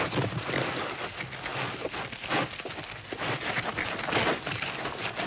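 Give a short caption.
Dense crackling and gritty rustling noise that swells and fades in waves, with low rumbles under the loudest stretches.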